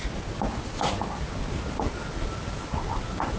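Chalk writing on a blackboard: a handful of short, sharp taps and scratches at irregular moments as strokes start and end.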